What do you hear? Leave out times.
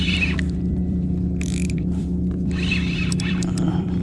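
A steady low hum, with five short scraping, rubbing bursts of hand and rod-and-reel handling noise close to the microphone as the angler works a spinning rod.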